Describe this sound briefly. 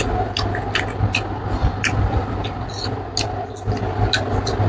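Close-up chewing and wet lip-smacking of a person eating rice and meat by hand, with many sharp mouth clicks scattered through, over a steady low hum.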